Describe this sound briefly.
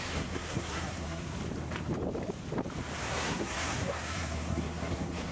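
Wind buffeting the microphone on a boat at sea, with a steady low engine hum beneath and water washing.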